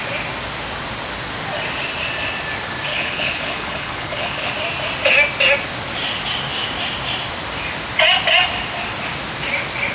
Taomi Ln., Puli Township - Early morning
Early morning, Frog calls, Dogs barking
Zoom H2n MS+XY